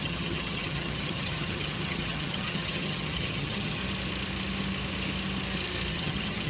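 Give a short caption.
Diesel engine of a JCB NXT crawler excavator running steadily as the machine digs.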